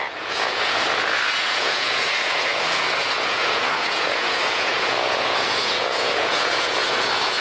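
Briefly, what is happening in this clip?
Engines of a large pack of racing ATVs running together as one continuous dense drone.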